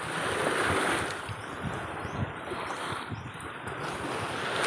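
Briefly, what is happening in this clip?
Wind buffeting the microphone in uneven gusts, with choppy water sloshing against the hull and outrigger of a wooden outrigger boat and a few light knocks.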